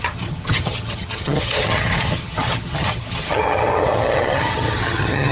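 Small handling clicks and a single soft knock, then from about halfway through a steady soft hiss as a clothes iron is pushed over the cotton lining and zipper tape on a pressing board. A faint low hum runs underneath.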